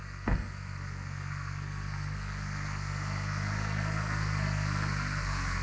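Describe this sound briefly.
John Deere tractor's diesel engine running steadily, growing louder as the tractor drives closer.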